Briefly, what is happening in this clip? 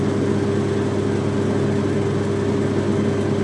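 TIG welding arc from a Miller Syncrowave 300, kept tight for a fusion weld on the edge of thin stainless sheet.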